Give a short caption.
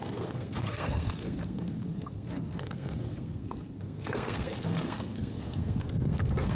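Water lapping and sloshing against the hull of a small outrigger boat on open sea, in uneven low surges, with wind buffeting the microphone.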